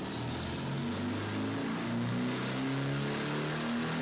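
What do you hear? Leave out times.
Modified Ural Wolf's boxer twin engine pulling flat out on a chassis dynamometer.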